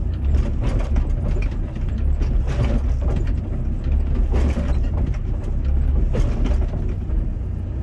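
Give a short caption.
Doosan DX55 mini excavator's diesel engine running steadily under load, heard from the cab, as the hydraulic boom and bucket work loose soil back into a trench.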